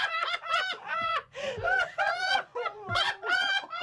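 Hard, high-pitched laughter from people watching a film, in quick repeated bursts.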